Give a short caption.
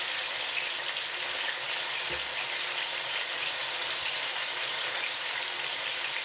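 Seasoned oxtail pieces sizzling steadily in a stainless steel pot as they brown in their own juices and seasoning.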